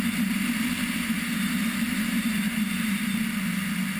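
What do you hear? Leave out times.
Wind rushing over the microphone of a camera carried down a groomed ski slope at speed, with the sliding hiss of snow underfoot.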